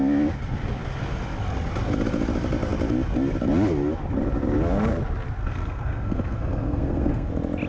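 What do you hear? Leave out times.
Enduro motorcycle engine being ridden hard off-road, its revs rising and falling again and again with the throttle and gear changes.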